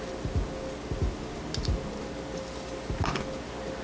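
Small clicks and taps from a Raspberry Pi Zero being handled as a micro SD card is pushed into its slot. There are a few faint ticks, then one sharper click a little over three seconds in.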